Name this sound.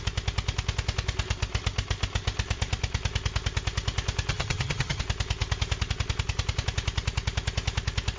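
lawn tractor engine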